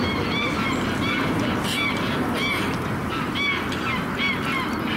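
Canada geese honking: many short, overlapping calls from several birds, about three a second, loudest around two seconds in.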